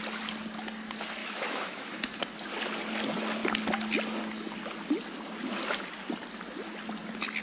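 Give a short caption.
A steady hiss-like background sound with many small clicks scattered through it and a faint steady low hum.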